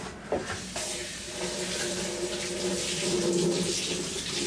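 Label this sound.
faucet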